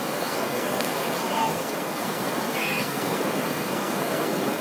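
Steady wash of surf on the shore, with a few faint short high chirps over it.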